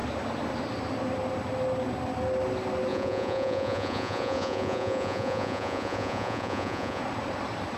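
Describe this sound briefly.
Steady outdoor background rumble.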